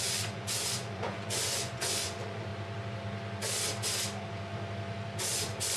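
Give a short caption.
Air spray gun spraying glaze in short hissing bursts, mostly in pairs, about eight in all, as the bowl is turned between passes. A steady low hum runs underneath.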